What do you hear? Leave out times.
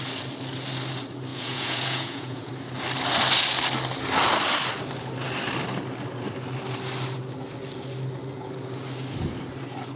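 Skis carving and scraping over packed snow in repeated swishes that swell and fade, over a steady low mechanical hum.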